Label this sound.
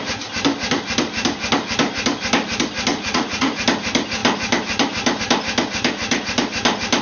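hammer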